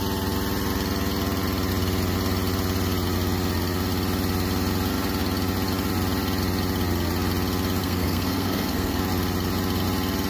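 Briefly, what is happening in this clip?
Poulan Pro 255 two-stroke chainsaw running steadily, its pitch climbing and falling back a few times as the throttle is blipped.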